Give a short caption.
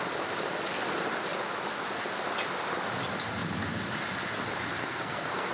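Heavy rain mixed with hail pelting the ground and surfaces in a steady dense hiss.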